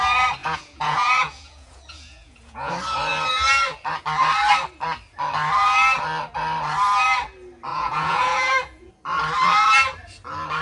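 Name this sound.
goose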